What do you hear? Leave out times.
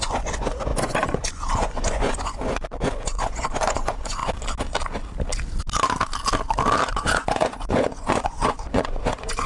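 Hard frozen ice being bitten and chewed right at the microphone: loud, dense crunching and crackling, one crunch after another with barely a pause.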